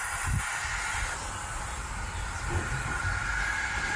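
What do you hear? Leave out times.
Barn owl owlets making long, drawn-out hissing calls in repeated spells as they are handled in the nest box, with a few dull knocks against the wooden box.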